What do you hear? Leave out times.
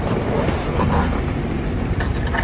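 Steady low drone of a Scania K410IB double-decker coach's engine and road noise as it drives along at a steady pace, heard inside the cabin. A few faint short sounds come and go over it.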